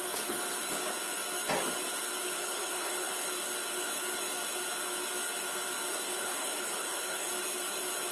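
KitchenAid Artisan stand mixer running steadily on speed 4 with the wire whisk, beating a liquid mix in its steel bowl. A light click about half a second in and a sharper knock about one and a half seconds in.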